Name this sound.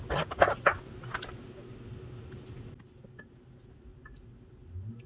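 knife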